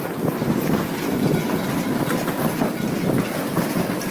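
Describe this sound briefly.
Wind buffeting the microphone in a steady, gusty rush.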